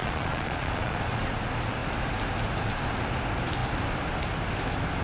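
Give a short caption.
Steady rain falling on an iron roof and wet paving, a continuous even hiss with scattered sharper drips.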